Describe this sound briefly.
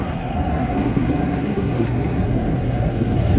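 Electric blower keeping an inflatable bounce house inflated, running steadily with a constant whine over a rushing hum.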